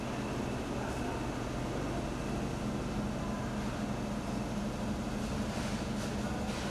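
Steady mechanical hum: a constant low drone with an even rushing noise over it.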